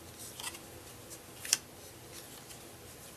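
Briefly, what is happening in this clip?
Cardstock game cards being flipped off a stack one at a time.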